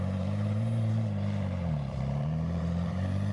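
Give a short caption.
Tigercat 635D skidder's diesel engine running hard at full throttle while dragging a heavy load of logs uphill.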